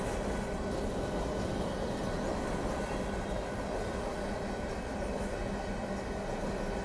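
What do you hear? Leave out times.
Covered hopper cars of a Union Pacific grain train rolling past a grade crossing, a steady rumble of steel wheels on the rails.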